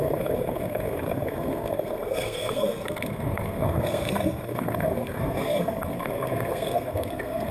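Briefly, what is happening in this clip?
Underwater sound heard through a GoPro housing.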